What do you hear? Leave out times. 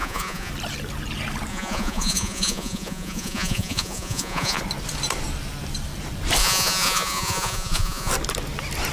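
Casting and retrieving a musky bucktail from a boat.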